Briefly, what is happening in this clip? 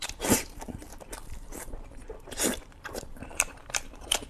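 A man chewing mouthfuls of braised pork belly and rice, heard up close as a quick, irregular run of mouth clicks.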